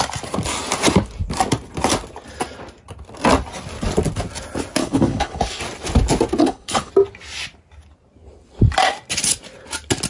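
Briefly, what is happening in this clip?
A cardboard shipping box being opened and unpacked by hand.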